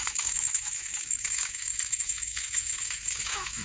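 Baby's plastic ball rattle shaken steadily, a continuous fast rattling of small beads inside.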